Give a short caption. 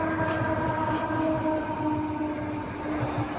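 EP1M electric locomotive sounding its horn as it passes with a passenger train.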